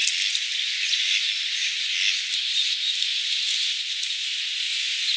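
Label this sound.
ambient noise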